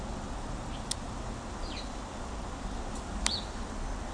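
A few short, high bird chirps that drop in pitch, over a steady hiss of rain, with a few sharp ticks.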